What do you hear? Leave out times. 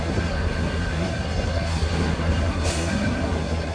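Six-axle diesel-electric locomotive running as it slowly pulls passenger cars around a tight curve, with a steady high squeal from the wheel flanges.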